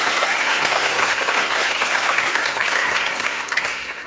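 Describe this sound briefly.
Audience applauding.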